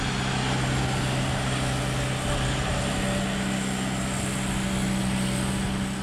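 Boatyard travel lift's engine running at a steady low drone.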